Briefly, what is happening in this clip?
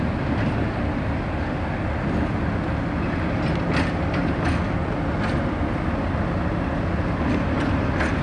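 Class 56 diesel-electric locomotive's Ruston-Paxman V16 engine running with a steady low hum, growing gradually louder as the locomotive moves in close.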